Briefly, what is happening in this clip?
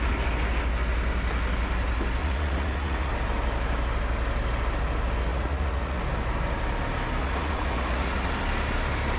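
Kenworth dump truck's heavy diesel engine running with a steady deep rumble.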